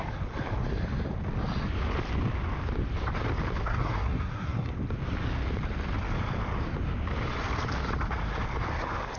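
Wind rushing over the microphone during a mountain-bike descent, over the steady noise of tyres on a damp dirt trail, with scattered light rattles and knocks from the bike.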